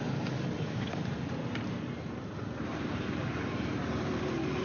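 Steady outdoor background noise, with a few faint clicks in the first two seconds.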